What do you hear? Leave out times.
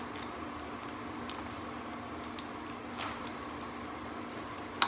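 Fastening the chin-strap buckle of a Fox Racing mountain-bike helmet: small plastic clicks and fiddling.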